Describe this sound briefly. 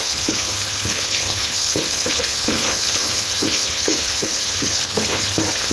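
Onions, ginger-garlic paste and tomato sauce sizzling in hot oil in a wok.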